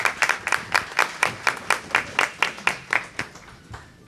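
Applause: a steady run of hand claps, about five a second, fading out near the end.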